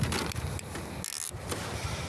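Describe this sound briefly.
Scattered clicks, taps and scrapes of plastic zip ties being threaded through an ABS plastic MOLLE panel and loosely fastened to an e-bike frame, with the panel knocking lightly against the frame.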